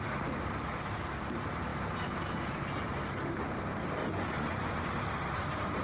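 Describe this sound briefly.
Large coach bus idling steadily, an even low engine drone with no distinct events.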